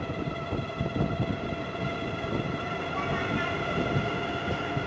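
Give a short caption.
Indian Railways express passenger train running at speed, heard loud from an open coach doorway: a continuous clatter of wheels over rail joints and points, with a steady high whine over it. The train is passing through a station without stopping.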